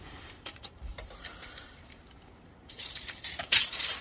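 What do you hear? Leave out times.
Steel tape measure being drawn out and handled against timber spars.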